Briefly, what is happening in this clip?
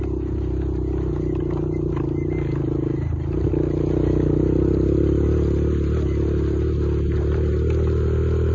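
Honda TRX250EX quad's single-cylinder four-stroke engine running under way as it is ridden, its pitch rising and falling with the throttle.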